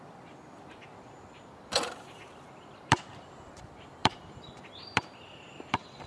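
A basketball shot hits the hoop about two seconds in. The ball then bounces on an asphalt driveway five times, with sharp knocks that come closer together as it settles.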